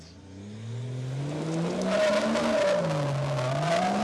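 Nissan Patrol with a swapped-in BMW engine accelerating hard away on a dirt track. The engine note climbs steadily, falls back about three seconds in and climbs again, with tyres scrabbling on the loose dirt.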